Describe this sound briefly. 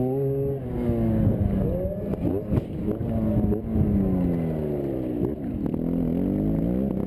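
Trials motorcycle engine heard close up from the bike itself.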